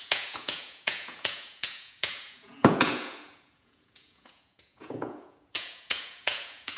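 Hand hammer striking a transformer's steel core to knock it free of the copper coils: a quick run of sharp metallic blows about three a second. The blows stop for about two seconds partway through, then resume.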